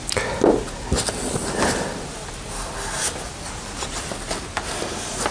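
Small handling noises on a workbench: one sharp knock a little under half a second in, then soft rustling and a few light clicks as hands handle a paper towel.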